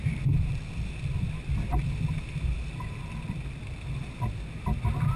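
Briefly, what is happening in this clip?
Lady Knox Geyser erupting: a low, uneven rumble from the water column and the spray falling back onto the rocks.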